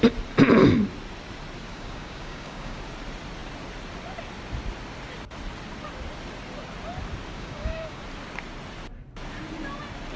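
A cough, then a steady rushing noise of running water, with a brief dropout about eight and a half seconds in.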